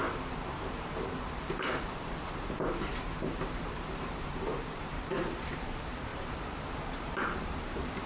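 Scissors snipping through folded layers of cotton sheet fabric, about six sharp separate snips spaced irregularly a second or two apart, with a few fainter ones between.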